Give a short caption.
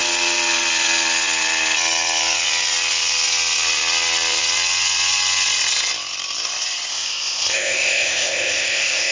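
Stihl chainsaw running at full throttle while cutting through a felled tree trunk, the engine note sagging and recovering as the chain loads up in the wood.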